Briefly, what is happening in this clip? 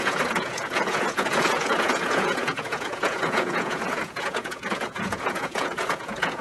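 Heavy rain with hail.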